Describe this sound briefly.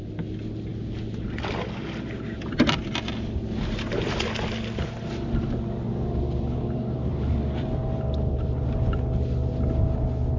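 Steady hum of a bass boat's motor.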